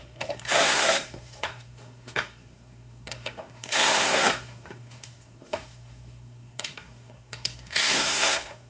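A power tool runs in three short bursts, each under a second, backing out the 5/16 bolts that hold the scooter's fan shroud. Small clicks fall between the bursts.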